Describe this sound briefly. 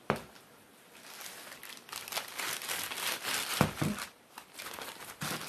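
Clear plastic parts bags crinkling as hands pick up and gather packaged shock-absorber top mounts, with scattered clicks.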